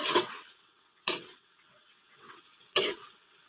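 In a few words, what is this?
wok stirring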